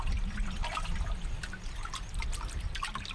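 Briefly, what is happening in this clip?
Water splashing and trickling.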